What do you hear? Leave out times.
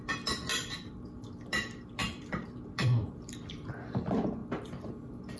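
Metal cutlery clinking and scraping against a dish, in several runs of quick, sharp clinks.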